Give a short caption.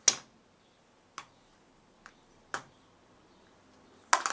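Small blocks of a desk block calendar clacking and knocking together and against a hard floor as a toddler handles and drops them: irregular sharp clicks.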